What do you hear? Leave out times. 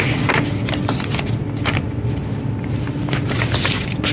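Paper pages of a handmade junk journal (ledger, catalog and book pages) being turned and handled, crinkling and rustling in irregular crisp clusters.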